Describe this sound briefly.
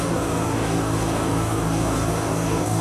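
Old crawler bulldozer's engine running steadily under the operator's control as the machine moves.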